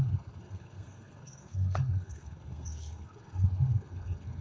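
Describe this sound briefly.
Insects buzzing with a steady high whine, with many short, high bird chirps.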